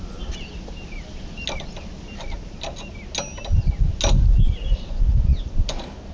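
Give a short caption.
A key clicking and scraping against a steel padlock hung on a door hasp as a toddler pokes it at the keyhole, the padlock and keys rattling in a run of sharp metallic clicks.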